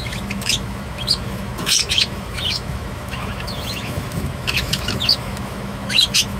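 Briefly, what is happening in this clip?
Drawing strokes on paper: short, quick scratchy strokes in small clusters with pauses between.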